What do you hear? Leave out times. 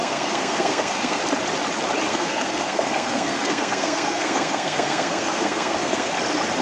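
Steady rush of flowing stream water.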